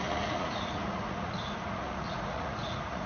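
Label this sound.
chirping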